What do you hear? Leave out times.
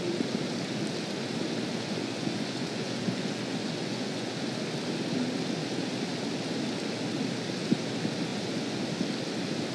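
Steady rain falling on a lake's surface, an even hiss.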